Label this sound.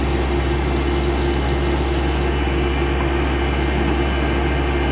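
drilling rig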